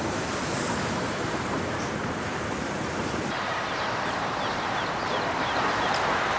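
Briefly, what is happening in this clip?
Car driving on a road: steady road and tyre noise.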